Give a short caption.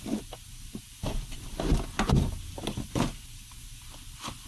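Handling noise from a 1U rack server being lifted and turned over in its foam packing: scattered scrapes, rustles and small knocks of the metal chassis against foam and cardboard.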